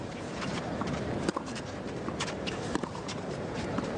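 Tennis rally on a clay court: four sharp racket strikes on the ball, about one every second and a half. Between the shots come quick footsteps and scuffs of the players' shoes on the clay.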